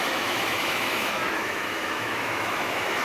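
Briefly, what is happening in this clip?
Hand-held hair dryer blowing steadily on high, a rush of air with a steady motor hum under it, while the hair is worked straight over a round brush.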